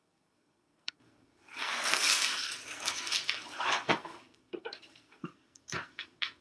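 Chex cereal poured from the box, the dry pieces rattling down onto a face and a tile floor for about two and a half seconds, followed by scattered clicks and crunches of single pieces.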